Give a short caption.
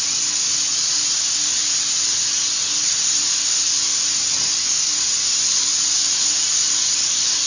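Airless paint spray gun spraying paint onto a wall.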